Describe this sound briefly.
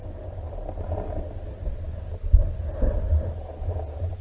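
Muffled underwater sound picked up by a camera in a waterproof housing.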